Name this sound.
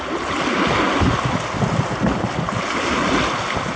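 wind and waves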